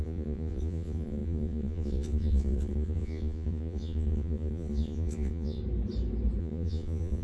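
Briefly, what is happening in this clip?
Small metal clicks of a four-digit combination padlock's number wheels being turned and probed with a thin pick.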